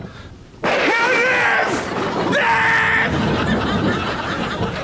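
Two high-pitched shrieks from a man, each about a second long, coming suddenly with a short gap between them. The second is held on one pitch.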